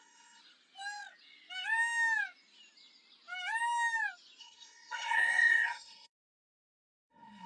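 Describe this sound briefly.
Peacock calling.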